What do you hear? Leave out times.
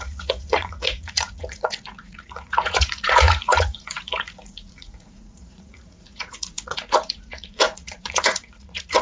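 Wet bar of Nefis lavender soap being rubbed and squeezed by hand in water.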